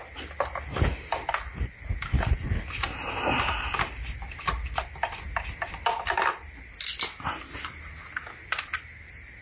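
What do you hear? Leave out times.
Scattered plastic clicks, knocks and scrapes as the plastic housing of a Black & Decker Pivot handheld vacuum is handled and its screws are worked with a screwdriver.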